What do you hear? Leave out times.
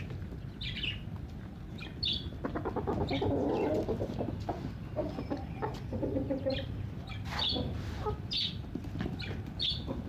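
Chickens clucking softly while feeding, with frequent short, sharp taps of beaks pecking food off a concrete floor.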